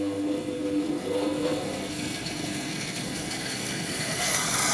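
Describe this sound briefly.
Bandsaw running with a steady hum while its blade cuts through a wooden board to form a tenon.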